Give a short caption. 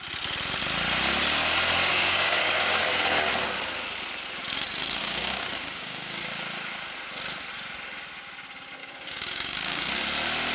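Mini snowmobile's 200cc engine revving up and easing off over and over as the sled carves across the snow.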